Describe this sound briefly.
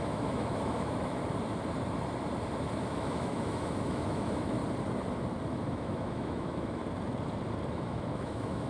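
Steady wash of sea surf and wind, with the motor of a wooden fishing boat coming in toward shore running underneath.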